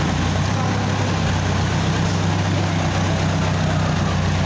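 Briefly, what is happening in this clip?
Massey Ferguson tractor's diesel engine running at a steady speed close by.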